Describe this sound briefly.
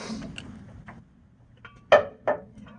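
Scattered metallic clinks and knocks of hand tools and parts being worked on a pickup's front suspension, over a steady low hum.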